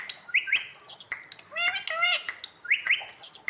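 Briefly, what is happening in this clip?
Indian ringneck parrot making a series of short, high-pitched calls in clusters, some sharply rising, with sharp clicks in between.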